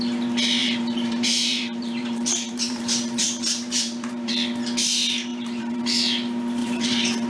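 Young starlings bathing in a shallow tub of water: quick, irregular splashes and wing flutters, several a second, over a steady background hum.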